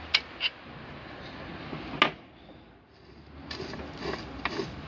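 Metallic clicks and clunks from the shift rails and forks of an opened manual gearbox as the floor gear lever is worked through the gears. There is a louder clack about two seconds in and a run of lighter clicks near the end.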